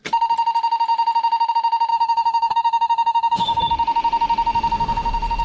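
Dashboard warning buzzer in an American Eagle diesel-pusher motorhome sounding a fast, steady pulsing beep as the ignition comes on. About three and a half seconds in, the diesel engine cranks and fires, and its low idle rumble carries on under the buzzer.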